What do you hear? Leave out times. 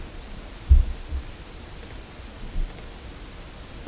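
Computer mouse clicking: a few short, faint clicks, some in quick pairs, with a few soft low thumps over a steady background hiss.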